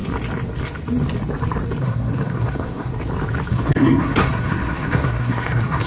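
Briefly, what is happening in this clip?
A pot of ramen-noodle stew boiling and bubbling steadily on a gas stove, with a few sharp clicks over it.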